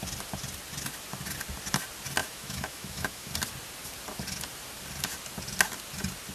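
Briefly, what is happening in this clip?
Black pastel crayon making short, quick strokes on paper: a run of irregular taps and scratches, one for each stripe drawn.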